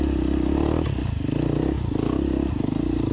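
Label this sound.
motorcycle engine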